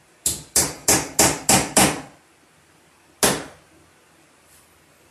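A hammer driving a nail into a wooden wall stud: six quick blows about three a second, then one last blow about a second and a half later.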